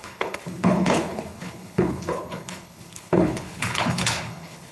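PVC drain pipe and elbow fitting knocking on a concrete floor as they are handled and laid in place: several separate thunks at irregular intervals, with rustling and handling noise between them.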